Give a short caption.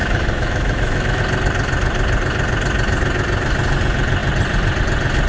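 Tractor engine running steadily at low speed as the tractor creeps in reverse.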